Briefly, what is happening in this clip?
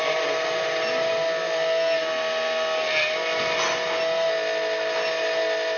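SEC-E9 automatic key cutting machine's belt-driven spindle motor running with a steady high whine as its cutter mills an HON66 car key blank.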